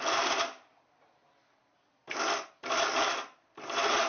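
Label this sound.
mixer grinder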